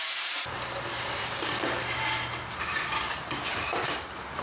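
A hiss of sawing that cuts off abruptly under a second in, then scattered light knocks, clicks and rubbing as a thin plywood drawer bottom is worked into a wooden drawer box, over a faint low hum for the first couple of seconds.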